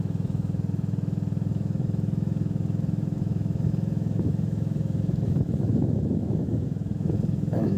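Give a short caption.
Hero Glamour 125's single-cylinder four-stroke engine running steadily as the motorcycle rides along at low speed.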